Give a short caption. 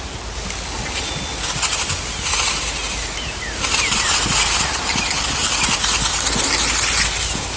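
Hooves of a Dutch Harness Horse mare trotting and cantering loose in a sand arena, scuffing and crunching in the footing in several stretches.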